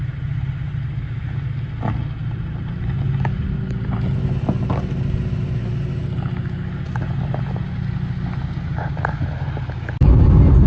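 2023 Toyota Tacoma TRD Pro's 3.5-litre V6 running low and steady as the truck crawls over rocks, with scattered clicks and knocks from stones under the tyres. About a second before the end it gives way suddenly to louder, steady road noise of a truck driving on the highway.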